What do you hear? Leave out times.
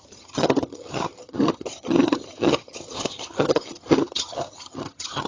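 Freezer frost being bitten and chewed: dense, irregular crunching, with a few short pauses.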